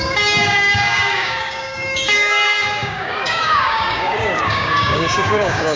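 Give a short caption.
A basketball being dribbled and bouncing on a hardwood gym floor during a game, with players' and spectators' voices echoing in a large hall.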